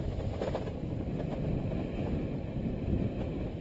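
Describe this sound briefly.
Wind rumble on a motorcycle-mounted camera's microphone, with the low drone of the motorcycle riding along a winding road.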